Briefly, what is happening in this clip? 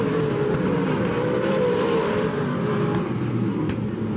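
A field of winged sprint cars racing on a dirt oval, several V8 engines at high revs, their notes wavering up and down as they go off and on the throttle through the turns.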